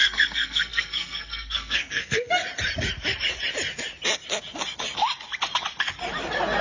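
Laughter: a rapid run of short, snickering giggles, with a few sharper bursts through the middle.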